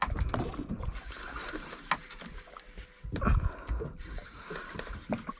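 Baitcasting reel being cranked in on a hooked fish, with small clicks and ticks throughout and low, irregular sloshing of water against the boat's hull.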